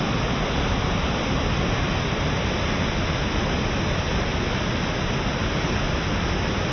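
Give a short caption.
A rain-swollen river rushing over a rocky cascade, a steady, unbroken noise of white water mixed with heavy rain falling.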